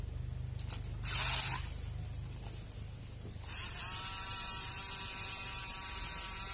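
Small DC motor spinning a homemade propeller in a tub of water. There is a short burst of churning water about one and a half seconds in. About three and a half seconds in, the motor's buzzing whine rises to speed, runs steady for about three seconds, and cuts off.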